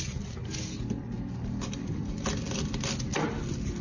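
Kitchen handling sounds while a head of garlic is prepared and set on the meat: a few sharp clicks and knocks, the loudest a little over three seconds in.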